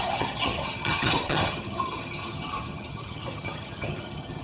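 Iced tea poured from a carton into a glass, the liquid splashing and trickling. A few sharp knocks about a second in.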